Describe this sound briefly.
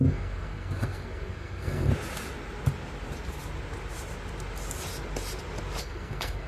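Hands handling a new, paper-banded deck of plastic-coated playing cards: scattered clicks and knocks as the deck is picked up and gripped.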